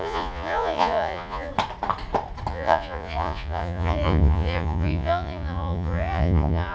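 A horse's hooves clip-clopping in a steady, irregular run of strikes as it is ridden across a covered bridge.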